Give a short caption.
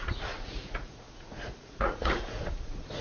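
Eggplant being sliced on a plastic mandoline slicer.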